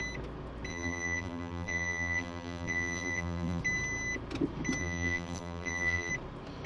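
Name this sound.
reversing beeper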